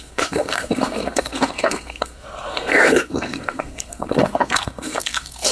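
Close-miked mukbang eating sounds: wet chewing and lip-smacking of a mouthful of spicy stir-fried meat, with irregular clicks and a few crunchy bites, and a louder bite near the end.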